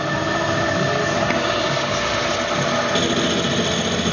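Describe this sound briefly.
Wabeco F1200 milling machine running steadily while a face-milling cutter takes a facing cut across a cast Stuart No.1 steam-engine part.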